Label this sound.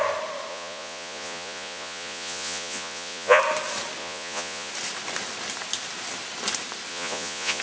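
dog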